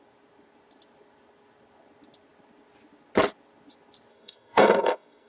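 A cardboard box and dice handled on a tabletop: a few faint clicks, then a sharp knock about three and a half seconds in, some light taps, and a louder clatter about a second later.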